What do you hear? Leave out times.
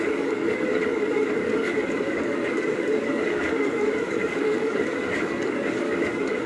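Rostock delta 3D printer running mid-print, its motors making a steady mechanical whir.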